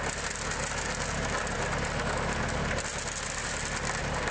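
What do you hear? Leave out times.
Homemade cement mixer's steel drum turning on its hydraulic motor and chain drive, with a load of gravel, sand and cement churning and rattling inside.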